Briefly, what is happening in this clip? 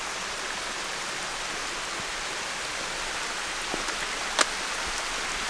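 Thin runoff of water trickling and splashing over a sloping rock slab, a steady hiss.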